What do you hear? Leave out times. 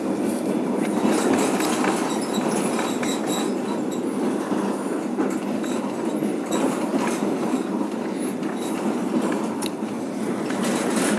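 Passenger train in motion, heard from inside the carriage: a steady rumble of the wheels on the rails with scattered clicks and knocks.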